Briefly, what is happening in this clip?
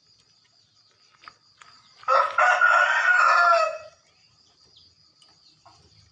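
Male green junglefowl crowing.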